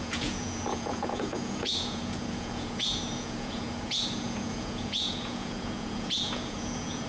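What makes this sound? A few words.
bird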